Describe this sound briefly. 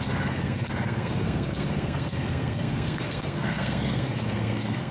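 Outdoor ambience of small animals chirping.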